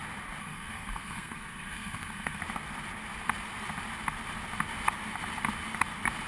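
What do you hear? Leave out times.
Riding noise from a moving bicycle: wind rushing over the microphone with frequent small rattles and clicks from the bike and its mount over the road surface.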